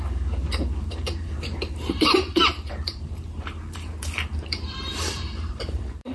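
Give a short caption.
A woman coughing.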